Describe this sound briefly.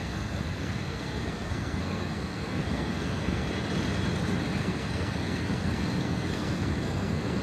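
Freight train of flat wagons loaded with long rails rolling slowly past: a steady rolling rumble that grows gradually louder, with a faint high squeal from the wheels.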